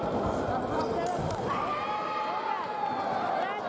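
Busy fencing hall: thuds of footwork and brief shoe squeaks on the piste, with voices around.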